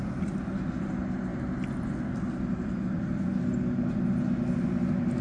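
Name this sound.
engine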